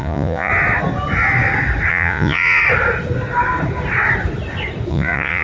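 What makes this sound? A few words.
crow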